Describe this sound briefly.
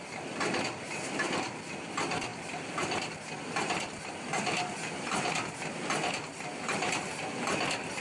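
MB-12/22 paper cup forming machine running.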